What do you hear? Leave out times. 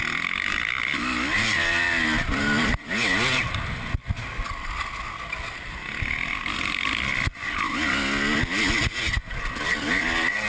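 Dirt bike engine revving up and down repeatedly while being ridden hard along a rough trail, heard close up from the rider's chest, with frequent short knocks.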